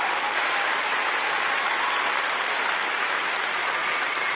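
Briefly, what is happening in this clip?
Audience applauding with sustained clapping and a few voices calling out over it.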